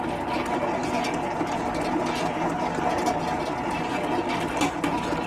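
Stand mixer switched on with a dough hook kneading bread dough in a stainless steel bowl: a steady mechanical whir of motor and gears, with a few sharp knocks. The kneading goes on because the dough still tears too easily and has not yet reached the windowpane stage.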